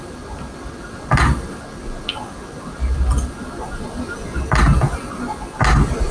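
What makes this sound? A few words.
computer mouse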